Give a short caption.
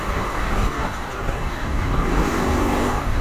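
Rajdoot 175's single-cylinder two-stroke engine pulling the motorcycle along at road speed.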